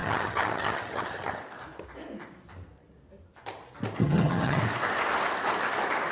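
Audience applauding, dying away about two seconds in, then clapping starting up again after a brief pause of about a second.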